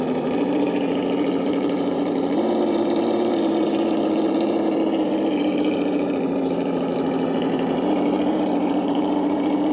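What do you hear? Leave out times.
Simulated engine sound from an RC crawler's add-on sound kit, played through its small speaker: a steady idle hum that steps up and down in pitch as the throttle changes.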